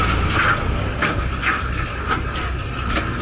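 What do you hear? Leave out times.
The boat's engine drones steadily and low.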